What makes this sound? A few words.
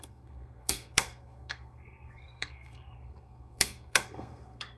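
torque wrench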